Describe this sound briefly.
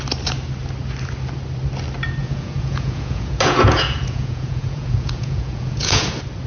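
Thin plastic piping bags crinkled and peeled away from soft slime by hand. First come separate sharp crackles.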